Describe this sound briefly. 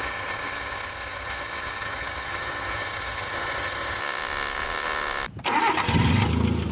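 Electric arc welding on steel box-section.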